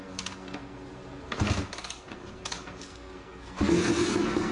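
Freshly rebuilt Yamaha YZ250 two-stroke dirt bike being kickstarted: a few knocks from the kick lever, then about four seconds in the engine catches and runs loudly.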